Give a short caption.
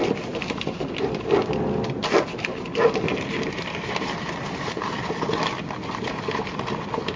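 Wrapping paper crinkling and rustling in irregular crackles as it is folded and creased by hand around a canvas painting.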